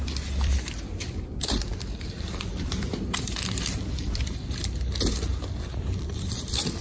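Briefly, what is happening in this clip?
Aluminium foil crinkling around foil-wrapped potatoes as they are handled.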